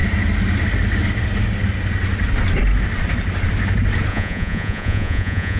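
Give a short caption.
ATV engine running at low speed while the machine crawls down a rocky trail.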